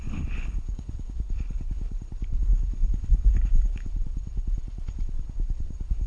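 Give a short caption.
Rapid, regular low thumping and rumbling from a Saarloos wolfdog's body as she walks, picked up by a camera strapped to her back.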